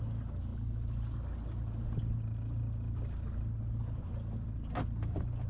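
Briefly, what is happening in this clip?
A boat's motor running at idle: a steady low hum under everything.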